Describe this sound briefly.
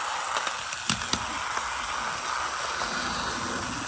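00 gauge model steam locomotive running along its track: a steady running noise from the small motor and wheels.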